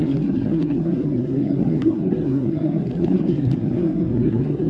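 Boeing 737-700 airliner cabin noise heard from a window seat over the wing during the climb: the CFM56-7B turbofans and rushing airflow make a steady, deep rumble. A faint click sounds about two seconds in.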